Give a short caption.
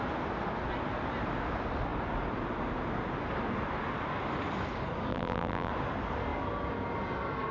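City street traffic: cars passing on the road, with a continuous wash of engine and tyre noise.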